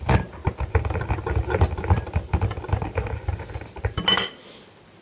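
Wire whisk beating pancake batter in a glass bowl: a rapid run of clicks and knocks of the wires against the glass, with one loud sharp clink about four seconds in, after which the whisking stops.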